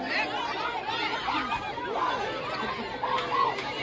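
Dense crowd chatter: many voices talking over one another at once.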